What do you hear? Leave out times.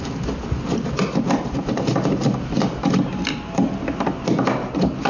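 A screwdriver turns out screws from the plastic cover of a 3D sublimation vacuum heat press, making irregular clicks, scrapes and knocks.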